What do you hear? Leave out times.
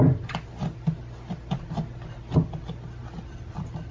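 Hands punching down and pressing risen yomogi bread dough in a glass bowl, degassing it after its rise.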